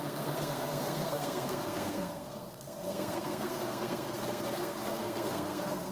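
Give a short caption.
Two small electric motors on a 7¼-inch gauge ride-on locomotive chassis running, driving the axles through roller chains and sprockets with a steady whine.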